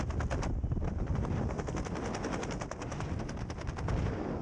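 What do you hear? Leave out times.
Wind buffeting the microphone as a parachute canopy opens.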